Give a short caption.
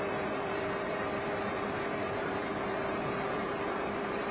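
MBJ99 marble and granite edge polishing machine running: a steady electric motor hum under a continuous grinding hiss.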